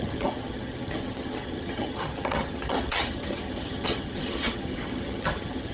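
Clear plastic accessory packaging being handled and set down: a few sharp clicks and knocks about two and a half to three seconds in, a brief crinkly rustle, then one more tap. A steady low hum runs underneath.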